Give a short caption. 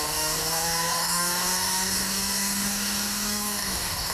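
Rotax Max 125 cc single-cylinder two-stroke kart engine at full throttle, heard from on board.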